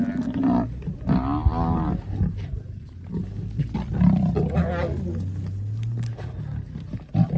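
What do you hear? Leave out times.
Lions and a Cape buffalo calling during a kill.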